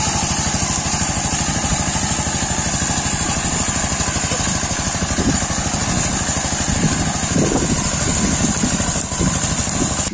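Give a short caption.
Kentavr walk-behind tractor's single-cylinder diesel engine running at a steady beat.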